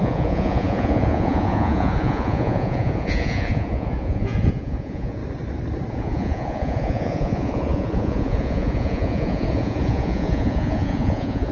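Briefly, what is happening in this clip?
Steady rumble of a moving vehicle.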